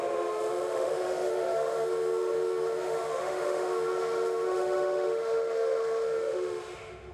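The whistle of steam locomotive C62 2 blowing one long, loud blast, several notes sounding together as a chord. It cuts off about six and a half seconds in, leaving a brief hiss of steam.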